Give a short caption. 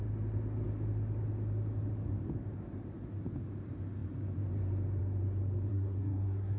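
A car driving through city traffic, heard from inside the cabin.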